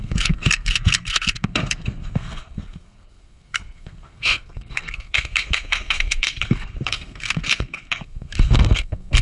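Rapid metallic clicking and clattering of a Kalashnikov-pattern rifle being stripped and worked by hand to clear a round stuck in the breech, with a brief lull partway through. A few heavier thumps stand out near the end.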